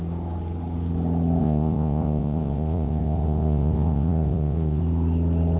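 A steady low engine hum at idle, holding one pitch and growing a little louder about a second in.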